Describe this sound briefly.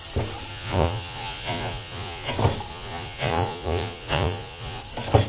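Wooden spatula stirring and scraping dry coconut slices, peanuts and green chillies through hot oil in a nonstick kadai.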